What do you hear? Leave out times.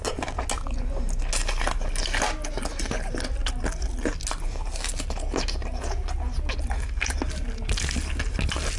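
Close-miked eating sounds of a person eating chicken biryani by hand: wet chewing, lip smacks and finger sucking, heard as many short irregular clicks.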